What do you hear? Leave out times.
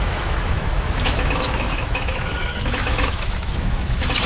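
Anchor chain running out from a ship's windlass as the anchor is let go on the brake: a continuous loud metallic rattle over a deep rumble.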